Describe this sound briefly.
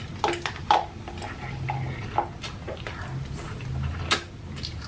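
Close-miked slurping and chewing of slimy, saucy ghost pepper instant noodles: many short wet smacks and sharp mouth clicks at irregular intervals over a low steady hum.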